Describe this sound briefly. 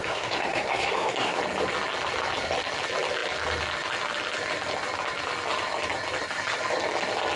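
Wet scrubbing of a soap-foamed carpet.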